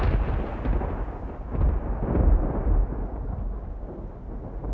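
A deep rolling rumble like thunder, swelling again two to three seconds in and then slowly dying away, growing duller as it fades.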